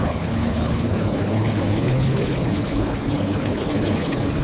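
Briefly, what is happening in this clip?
Kawasaki ZXi 1100 jet ski's three-cylinder two-stroke engine running on the water, its pitch rising and falling as the throttle is worked, over a steady rush of spray.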